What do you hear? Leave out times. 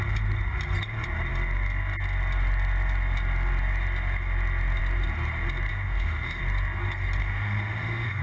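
Polaris RZR Turbo side-by-side's turbocharged engine running under changing throttle, its pitch rising and falling.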